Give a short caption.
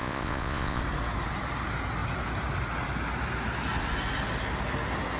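Mini excavator's diesel engine running steadily under load while its screening bucket works, with a steady rushing noise of soil and stones being shaken and sliding down a chute.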